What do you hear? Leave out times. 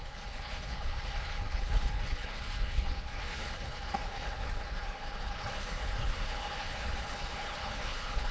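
Fendt 1050 tractor pulling a John Deere N530C air seeder.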